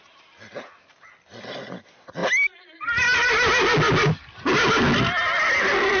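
Loud horse whinnying: a few short neighs in the first half, then two long, wavering whinnies starting about three and four and a half seconds in.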